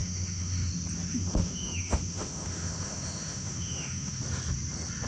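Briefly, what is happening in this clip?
Steady high-pitched chorus of crickets, with a few sharp thuds of a soccer ball being kicked on grass, the loudest one late on.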